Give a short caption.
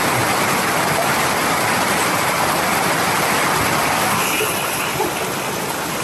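Rushing water of a rocky forest stream and small waterfall, a steady wash of noise.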